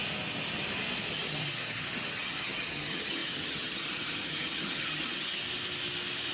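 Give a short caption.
Ride noise inside a city bus: steady road and engine noise with a high hiss. For much of the time a steady whine sits over it. Later the engine and transmission pitch rises in several repeated sweeps as the bus accelerates.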